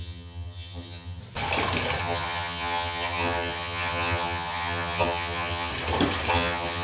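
Soaked daliya and chopped vegetables sizzling in ghee in an aluminium pressure cooker, a steady hiss that starts abruptly about one and a half seconds in, with light clicks and scrapes of a spoon stirring against the cooker.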